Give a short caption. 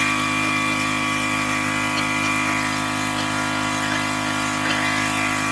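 Pressure washer engine running steadily under a hiss of spray.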